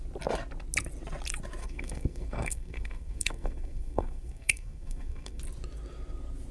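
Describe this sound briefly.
Close-miked chewing and biting of poutine, fries in gravy with cheese curds, with many irregular wet mouth clicks and smacks.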